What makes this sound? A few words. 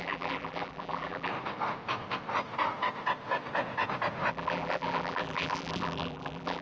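dog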